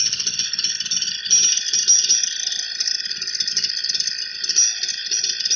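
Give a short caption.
Stihl FS80 string trimmer's small two-stroke engine idling with a rattle, running on a newly fitted replacement carburetor.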